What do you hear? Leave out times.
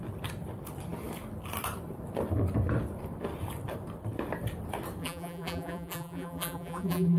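Close-up chewing, with wet mouth clicks and smacks, as a man eats mutton curry and rice with his fingers.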